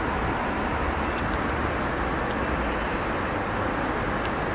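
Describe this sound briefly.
Background ambience with faint, short, high bird chirps scattered throughout, over a steady hiss.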